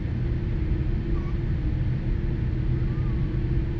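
Steady cabin noise inside a Boeing 787-8 taxiing slowly after landing, its GE GEnx-1B engines at idle: a low rumble with a steady hum.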